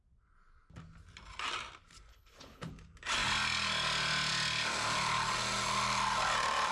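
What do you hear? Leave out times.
Cordless drill boring through the rubber centre of a car's lower control arm bushing, run in short bursts with its speed rising and falling.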